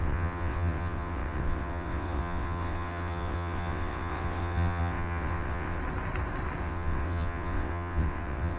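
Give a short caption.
Wind rumble on the microphone and the tyre and drivetrain noise of a bicycle rolling along a paved path, with a faint whine that slowly drifts up and down in pitch.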